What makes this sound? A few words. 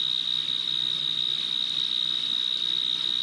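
cricket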